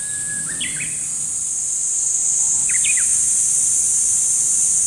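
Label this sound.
insects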